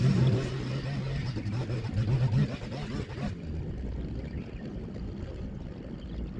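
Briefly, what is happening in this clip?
Small petrol engine of lawn-care equipment running steadily.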